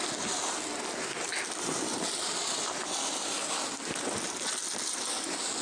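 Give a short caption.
Blue painter's tape being peeled up off a concrete slab from both sides of a freshly sealed joint: a continuous crackly ripping. The sealant has skinned over, so the tape comes away and leaves a clean line.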